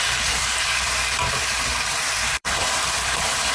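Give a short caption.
Fish cake slices sizzling in a bubbling soy and chili sauce in a frying pan as they are stir-fried, with wooden spatulas clicking and scraping against the pan now and then.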